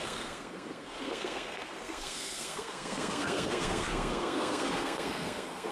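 Sea waves washing against the rocky shore, with wind buffeting the microphone; the rush of noise swells louder for a moment around three and a half seconds in.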